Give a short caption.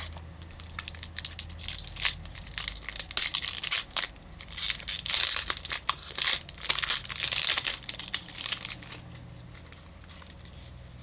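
Foil wrapper of a Topps UFC trading card pack being torn open and crinkled in the hands.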